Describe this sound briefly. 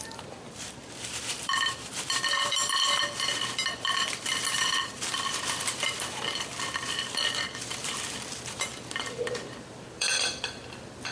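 Crisp fried potato sticks tipped from a stainless-steel mesh strainer onto a ceramic plate: scattered clicks.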